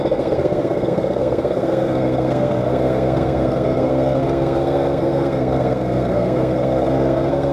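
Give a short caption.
Kawasaki Ninja RR two-stroke motorcycle engine running steadily under way, its pitch rising and easing gently as the throttle changes.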